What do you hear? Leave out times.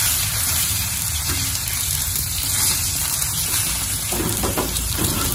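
Dried snakeskin gourami frying in hot oil in a steel wok, with a steady sizzle.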